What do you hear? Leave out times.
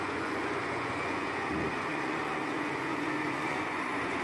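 Heavy diesel engines of a Cat 988F wheel loader and a Cat 775E haul truck running steadily and loudly, the engine note rising and falling a little as the loader works.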